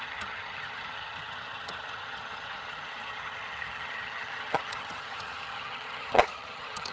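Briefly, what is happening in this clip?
Recorded ALCO diesel engine sound from the Tsunami sound decoders in model diesel locomotives, an RS11 and an RSD4/5 running together, a steady engine hum through their small speakers.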